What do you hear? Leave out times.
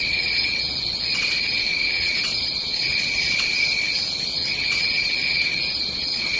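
Rainforest insect chorus: one high-pitched trill runs steadily.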